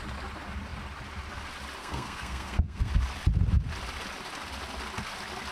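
Creek water running over rocks, with wind rumbling on the microphone and a few sharp low thumps about two and a half to three and a half seconds in.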